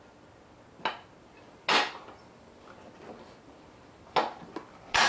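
Four sharp knocks, the loudest about two seconds in and again near the end: a mini bike's front fork assembly knocking against the frame as it is worked into place on the steering head.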